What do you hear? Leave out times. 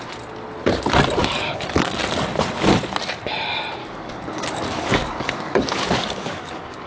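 Bags being loaded into a car trunk: buckles, straps and handles clink and knock against each other and the trunk floor in a run of short clicks and thuds.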